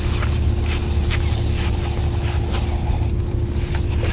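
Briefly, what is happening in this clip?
Handling noise from a fishing rod and baitcasting reel held close to the microphone, over a steady low outdoor rumble.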